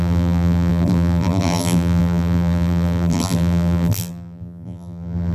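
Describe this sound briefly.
Orange plastic pill bottle crackling and creaking as a bench vise crushes it: a few separate sharp cracks over a steady low hum.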